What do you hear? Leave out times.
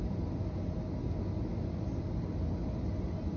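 Steady cabin noise of an Airbus A320-214 heard from a window seat over the wing: the hum of its CFM56-5B turbofan engine and the rush of air, with a few faint steady tones. The plane is descending on approach to land.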